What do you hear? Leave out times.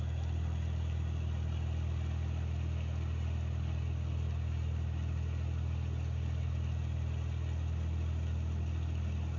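Passenger boat's engine running steadily at cruising speed, a deep even drone, with the rush of the wake along the hull.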